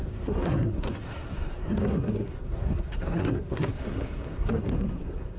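Surf boat being rowed, with a swish of oars through the water about every second and a half, over wind rumbling on the microphone.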